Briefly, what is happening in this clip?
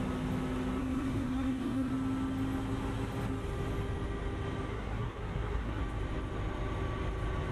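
1989 Gillig Phantom transit bus under way, its Detroit Diesel Series 50 diesel engine and driveline running steadily.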